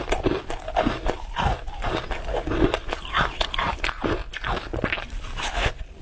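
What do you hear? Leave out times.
Biting and chewing of frozen shaved-ice blocks topped with passion fruit pulp: a dense run of crunches and crackles, bite after bite.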